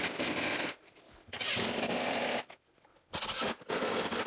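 Cordless driver running drywall screws through a patch into the framing: three runs of about a second each, with short pauses between.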